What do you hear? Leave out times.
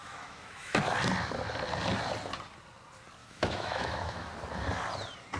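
Skateboard wheels rolling on a wooden vert ramp.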